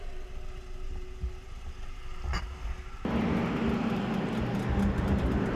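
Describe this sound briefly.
Harley-Davidson Street Glide Special's V-twin running at low speed as the motorcycle rolls along the road shoulder.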